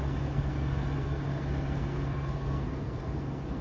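Steady engine drone and road noise inside a vehicle's cab while it drives along a highway, with a constant low hum.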